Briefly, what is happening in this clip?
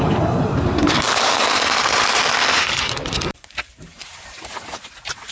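A car tyre rolling slowly over crunchy things on asphalt, loudly crackling and crunching.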